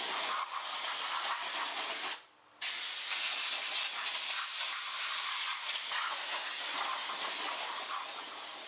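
Compressed-air blow gun hissing as it blasts dust and loosened rust off a cast-iron lathe faceplate: a blast of about two seconds, a short break, then one long blast of about six seconds.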